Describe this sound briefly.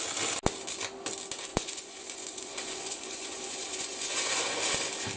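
Electric arc welding on a scrap-metal frame.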